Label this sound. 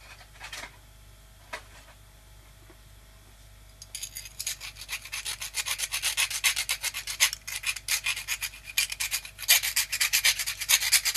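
file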